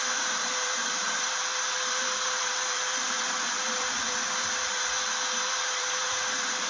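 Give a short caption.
CNC router spindle running steadily with a high whine while a 1/4-inch V-bit engraves lettering into aluminium sheet, over a wide cutting hiss.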